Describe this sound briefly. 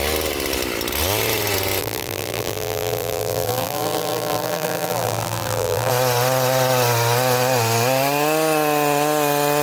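Two-stroke chainsaw running at full throttle while bucking an oak log.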